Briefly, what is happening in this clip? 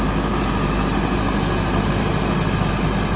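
Diesel engines of a JCB backhoe loader and a farm tractor running steadily as soil is loaded.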